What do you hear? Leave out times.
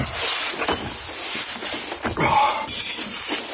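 Clinks and knocks of metal suspension parts being handled and fitted at a Ford F-250's rear leaf spring.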